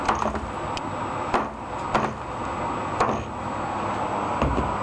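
A hot circuit board being handled and knocked so that components with melted solder drop off: about five sharp knocks spread over a few seconds, then a duller thump near the end, over a steady hiss.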